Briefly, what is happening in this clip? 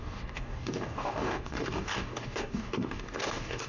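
Plastic wrapping being torn and crinkled as a sealed box of trading cards is opened.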